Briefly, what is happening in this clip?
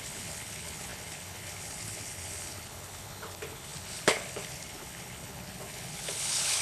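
Bacon and sliced mushrooms sizzling in a frying pan over a small wood-fired stove, with scattered clicks and scrapes of a wooden spatula stirring.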